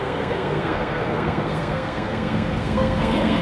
Budapest, Kerepesi út, Hungary - Keleti Railway Station - Interior Acoustics Pt. 02
A soundwalk inside the Keleti Railway Station highlighting the extraordinary architectural acoustics of this massive structure. This recordings were originally taken while waiting for the Budapest --> Belgrade night connection. Recorded using Zoom H2n field recorder using the Mid-Side microhone formation.